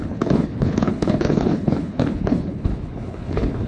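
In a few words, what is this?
fireworks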